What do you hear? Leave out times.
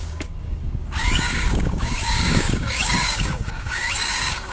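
Brushless electric motor of a Himoto Tanto 1/10 RC buggy whining, its pitch rising and falling again and again as the car speeds up and slows.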